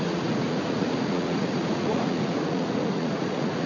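Steady, even rushing hiss of outdoor ambient noise with no distinct events.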